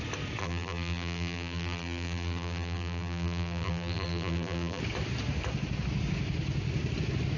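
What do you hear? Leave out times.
Cleaver chopping roasted pork ribs on a thick wooden chopping block.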